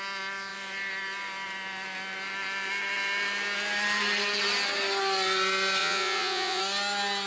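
Nitro glow engine of an RC Seamaster float plane flying overhead: a steady high-pitched buzz. It gets louder from about halfway, and its pitch wavers up and down as the plane manoeuvres.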